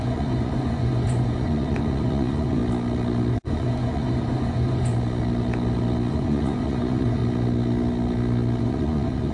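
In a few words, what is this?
submarine engine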